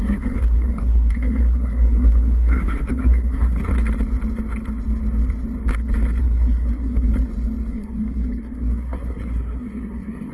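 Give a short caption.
On-board sound of riding along a rough dirt forest track: a loud, steady low rumble with frequent rattles and knocks.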